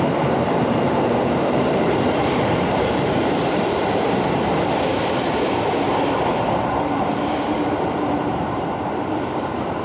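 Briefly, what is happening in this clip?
JR Kyushu 415 series 1500-subseries electric train running out of the platform: loud running noise of wheels on rail, with wheel squeal as it takes the curve.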